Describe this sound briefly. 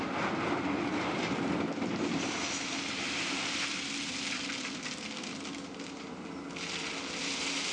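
Road-rail excavator's diesel engine running steadily while its bucket digs into and scrapes through railway ballast stones, with crunching and rattling of stone.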